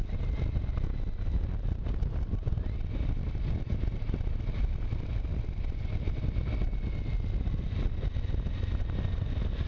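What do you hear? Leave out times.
Motorcycle riding at speed: heavy wind rush on the microphone with the engine note underneath, its pitch rising and falling as the speed changes.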